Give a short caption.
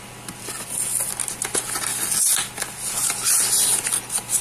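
Hands picking at and peeling open the seal of a clear plastic blister pack: light scratchy rustling and crinkling of plastic and paper.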